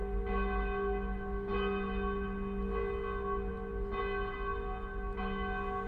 It is the 6 o'clock ringing at the Engelbecken in Kreuzberg .
The large open space is lovely to hear, and the St Michael church's ringing makes the whole site swing.
Deutschland, 23 November 2020, 17:58